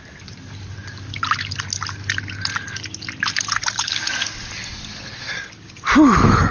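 Water splashing and dripping around a catfish held by the jaw in the river shallows, with many small drips and splashes, then a louder gurgling splash with a falling pitch about six and a half seconds in.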